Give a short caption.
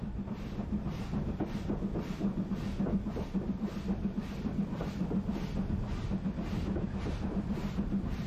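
Steam locomotive 80097, a BR Standard Class 4 tank engine, running steadily, heard from the cab.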